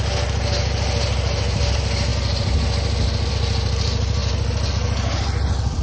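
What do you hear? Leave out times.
Władimiriec T-25 tractor's two-cylinder air-cooled diesel engine running steadily while mowing grass.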